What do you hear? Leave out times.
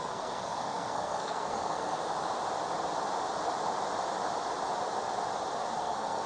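Waterfall pouring over a rock ledge and rushing across a flat sandstone bed in a steady rush of water, swollen and running high.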